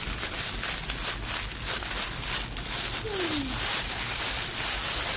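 Crackling and rustling of clear plastic gift wrap being handled and cut with scissors, over a steady hiss.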